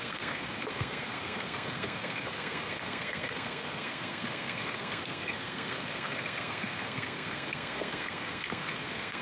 SBG, Mas Reig - Balsa
Exploración de la actividad en el fondo de la balsa de Mas Reig. Misteriosos sonidos producidos por anfibios, insectos y otros organismos.